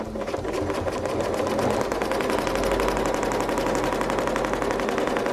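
Domestic sewing machine stitching at a steady, fast pace while free-motion quilting along a ruler, a rapid, even needle rhythm that starts at once and stops near the end.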